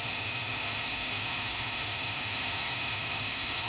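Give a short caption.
Grinding wheel of a Sherline-based cam grinder spinning while a diamond dresser is fed across its face, a steady high-pitched hiss and whine. The diamond is trueing up the wheel.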